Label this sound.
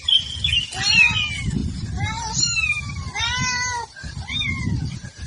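cat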